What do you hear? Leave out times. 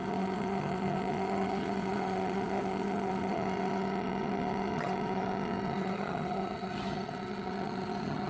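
Coffee machine running with a steady mechanical hum and buzz made of several held tones.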